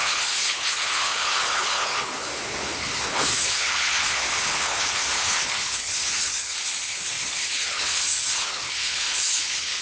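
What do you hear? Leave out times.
Dry ice (CO2) blaster nozzle firing a steady, loud hiss of compressed air and dry ice pellets against the steel chassis and front suspension of a 2003 Toyota Land Cruiser. The blast has a few brief surges as the nozzle is moved over the parts.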